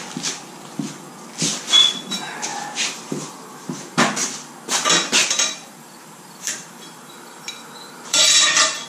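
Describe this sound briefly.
Aluminum brackets and the square-tube aluminum frame knocking and clinking together as the pieces are handled and held in place: irregular metal clanks.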